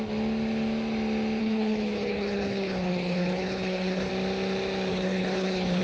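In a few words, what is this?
diesel truck engine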